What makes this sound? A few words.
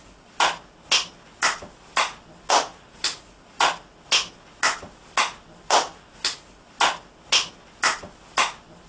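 hand clap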